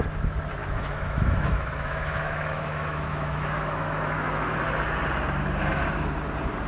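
Diesel engine of a long-reach demolition excavator running steadily, with a few sharp knocks of masonry and timber being broken, the loudest about a second in.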